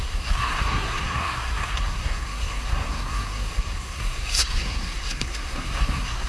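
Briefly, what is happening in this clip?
Wind and choppy water around a small open fishing boat, a steady low rumble and wash.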